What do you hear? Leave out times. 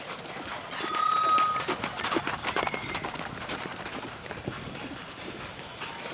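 Hoofbeats of a Chilean horse being ridden, a run of irregular soft knocks.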